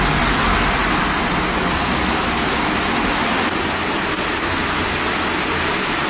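Steady rain falling on wet paving and other hard surfaces: an even hiss with a few sharper drop ticks.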